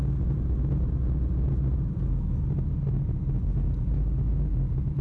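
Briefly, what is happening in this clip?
Loud, steady low rumble of a car driving, heard from inside the cabin, with a constant low hum.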